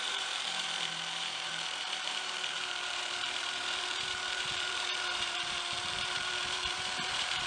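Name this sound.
electric shear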